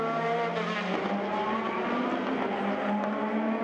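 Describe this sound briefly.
Several Ferrari GT2 race cars' V8 engines running hard, their pitch climbing as they accelerate and dropping back at each upshift, with more than one car heard at once.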